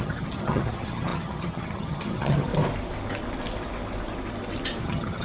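Pot of sour bamboo-shoot and fish curry simmering on the stove with a steady low hum, a sharp knock about two and a half seconds in and a few lighter clicks near the end.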